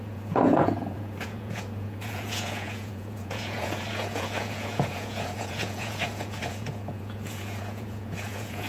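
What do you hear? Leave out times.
A spatula scraping and stirring flour into creamed cake batter in a plastic mixing bowl: soft, irregular scratchy mixing sounds.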